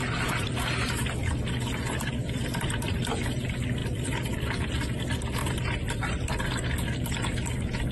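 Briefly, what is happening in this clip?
Pet water fountain running: a thin stream of water trickling and splashing steadily into its plastic basin, over a steady low hum, with scattered small ticks and splashes.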